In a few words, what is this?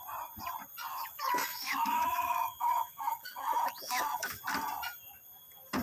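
bird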